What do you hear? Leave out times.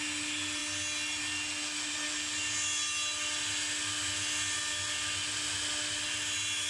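CNC wood router's air-cooled spindles running at speed and engraving wood.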